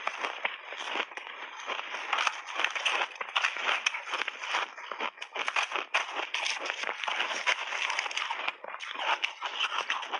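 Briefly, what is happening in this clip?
Close-miked chewing of ice chunks layered with milk powder: dense, rapid crackling crunches as the ice shatters between the teeth, going on without a break.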